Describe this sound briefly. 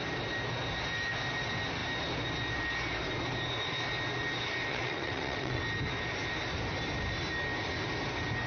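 Ilyushin Il-78 tanker's four turbofan engines running as it taxis.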